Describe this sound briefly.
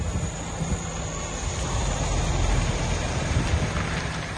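MAN TGX 26.480 tractor unit's 12.4-litre straight-six diesel running at low speed as the truck drives slowly about.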